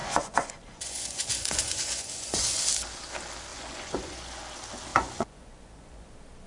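Two sharp knife cuts on a wooden cutting board, then eggplant planks sizzling in a stainless steel frying pan, with a few sharp clicks in the sizzle. The sizzle cuts off suddenly about five and a half seconds in.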